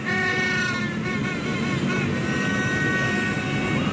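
Horns tooting over the running of a crowd of motorbikes in street traffic. Several short bending toots come about three a second in the first two seconds, then one steady held horn note until about four seconds in.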